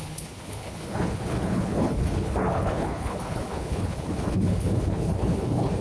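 Thunder rumbling over steady rain, swelling about a second in and rolling on loudly, with a few sharper peaks within the rumble.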